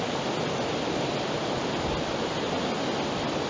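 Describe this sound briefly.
Small mountain creek waterfall pouring over boulders into a pool: a steady rush of falling water.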